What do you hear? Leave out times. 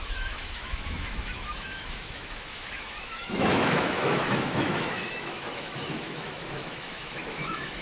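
Heavy rain falling steadily on a concrete street and roofs.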